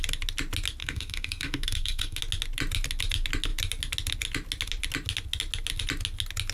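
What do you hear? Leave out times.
Continuous fast typing on an F2-84 v2 mechanical keyboard with an aluminum plate, stock SWK Jieum switches and GMK ABS doubleshot keycaps: a dense run of loud, clacky keystrokes.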